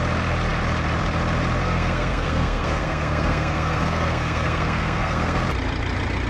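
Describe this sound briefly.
Diesel tractor engines running: first a Valmet tractor heard close up as it pulls a fertiliser spreader.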